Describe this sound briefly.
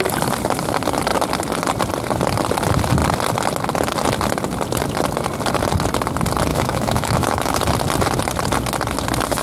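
Steady rain falling, an even hiss of rain dotted with many small sharp ticks of single drops.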